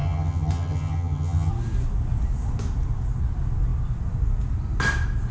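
Distant, indistinct voices of players and spectators at a baseball field over a steady low rumble, with one short sharp sound about four and a half seconds in.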